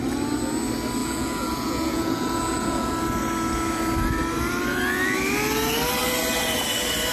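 1/10-scale RC pontoon boat's motor and propeller whining steadily, the pitch rising about two-thirds of the way through as the motor speeds up, then holding at the higher pitch.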